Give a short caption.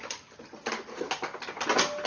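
A husky chewing and pawing at crumpled clear plastic, with rapid, irregular crackles and clicks in clusters.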